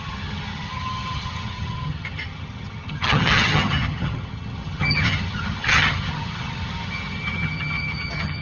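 Automated side-loader garbage truck running while its hydraulic arm lifts and tips a wheeled trash cart. About three seconds in, a loud crash as the cart empties into the hopper, then two sharp bangs about two seconds later, and a steady high whine near the end as the arm comes back down.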